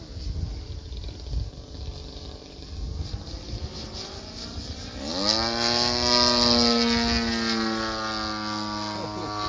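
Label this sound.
model airplane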